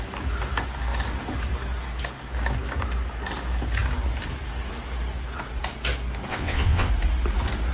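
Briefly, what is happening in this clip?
Light, irregular clicking from a homemade engine's 3D-printed overhead-cam valvetrain and timing chain as it is turned over, with no piston or connecting rod fitted yet.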